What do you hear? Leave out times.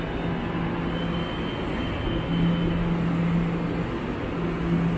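Train running on rails.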